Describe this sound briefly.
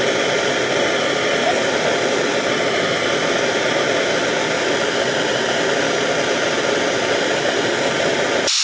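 Steady hiss of a torch flame heating a steel knife blade to draw its temper.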